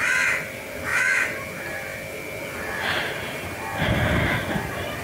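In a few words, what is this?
animal call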